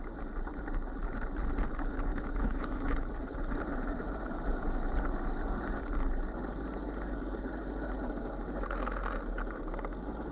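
Small two-stroke moped engine running steadily under way, mixed with rushing ride noise at the camera.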